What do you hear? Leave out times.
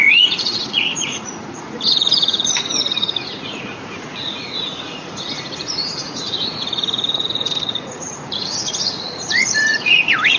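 Several songbirds singing: a busy mix of chirps, buzzy trills and short whistles, one call after another, over a faint background hiss.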